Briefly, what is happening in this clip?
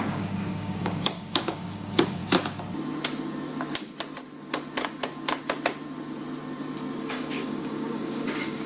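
A small hammer tapping the aluminium frame of an MDF wardrobe door, in irregular runs of sharp light knocks.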